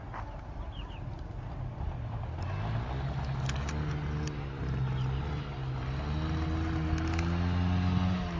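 Motorbike engines revving as young riders push their bikes hard, the engine note rising and falling and growing louder from about two and a half seconds in.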